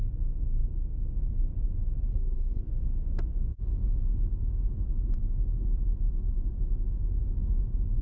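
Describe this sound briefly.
A car driving at road speed, heard from inside the cabin: a steady low rumble of engine and tyre noise, broken a few times by brief dips.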